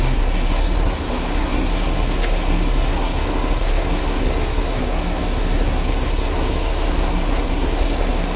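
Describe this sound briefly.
Hong Kong double-decker electric trams rolling past close by: a steady low rumble of steel wheels on the tracks.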